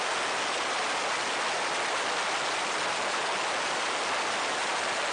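Steady rush of wind noise from air streaming past a 360 camera mounted under the wing of a DA-20 light aircraft in flight, even and unchanging, with no distinct engine note.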